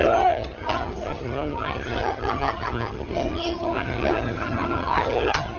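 Several people talking at once close to the microphone, overlapping voices with no one clearly heard. A couple of low bumps, about a second in and near the end.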